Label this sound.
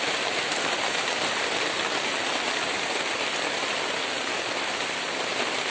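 rain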